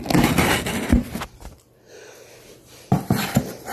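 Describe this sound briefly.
Packing tape on a cardboard shipping box being cut and torn open: irregular scraping, slitting and tearing strokes, with a couple of short pauses.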